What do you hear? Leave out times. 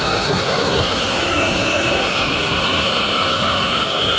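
Scale RC model Mercedes-Benz Unimog fire truck driving.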